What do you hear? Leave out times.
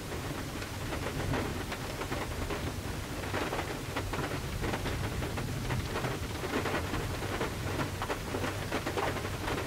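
Rain pattering on the roof and rear glass of a Toyota 4Runner, heard from inside the cargo area: scattered drop ticks over a soft hiss.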